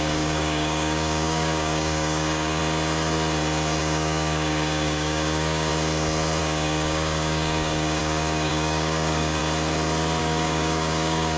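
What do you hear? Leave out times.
Honda GX35 four-stroke engine on a lawn edger running steadily at high revs.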